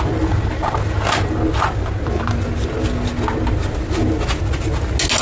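Kitchen knife tapping and clicking on a plastic cutting board while cutting strips of fig fruit leather: scattered sharp clicks, the loudest a quick cluster of clicks about five seconds in.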